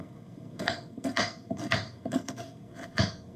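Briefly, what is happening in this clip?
Kitchen knife cutting a white onion on a wooden cutting board.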